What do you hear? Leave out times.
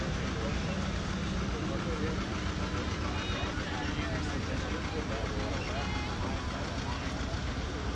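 A tractor engine running steadily, a low rumble at an even level, with people's voices faint in the background.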